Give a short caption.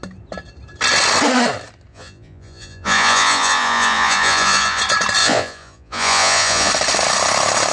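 Homemade core drill, an angle grinder driving a pipe core bit, switched on and off in several runs: one longer run that fades away, a few short bursts.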